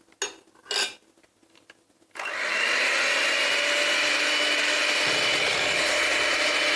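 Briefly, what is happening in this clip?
Two sharp clicks.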